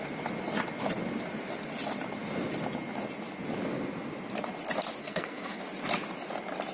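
Small plastic clicks and rustling as fingers work the plastic wire connectors of a kids' electric ride-on's battery wiring loose, with a cluster of clicks about four and a half seconds in.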